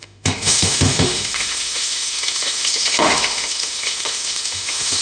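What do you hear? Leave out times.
Pepper and onions frying in hot oil in a steel pot, a steady loud sizzle with a few knocks before it starts.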